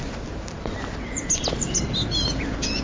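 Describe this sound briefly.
Outdoor nature ambience: small birds chirping and whistling.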